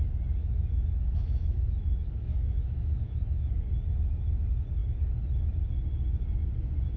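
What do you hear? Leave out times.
Boat engine idling with a steady low rumble.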